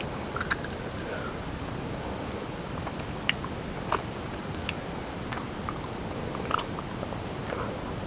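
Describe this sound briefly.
A person chewing gummy bears close to the microphone: irregular sharp mouth clicks and smacks over a steady hiss.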